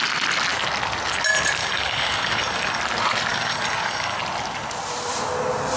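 A single light metallic clink with a short ring about a second in, from camping cookware being handled, and a smaller tick later. Underneath is a faint hiss from the steaming curry pot and stove.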